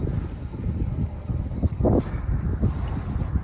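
Wind buffeting the phone's microphone outdoors, a low uneven rumble, with a brief breathy voice sound about two seconds in.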